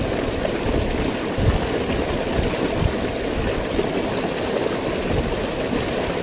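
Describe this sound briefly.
Small rocky stream tumbling over boulders: a steady splashing rush of water.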